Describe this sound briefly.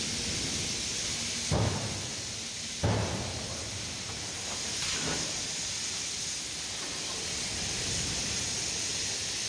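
Steady loud hiss of forge-shop equipment working hot steel.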